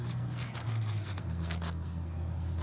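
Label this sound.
paper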